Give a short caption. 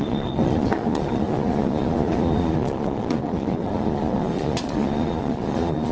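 Steady mechanical rumble and rush with metallic squealing.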